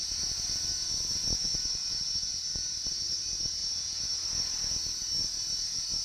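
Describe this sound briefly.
Align T-Rex radio-controlled helicopter hovering: a steady high-pitched whine from its rotor drive.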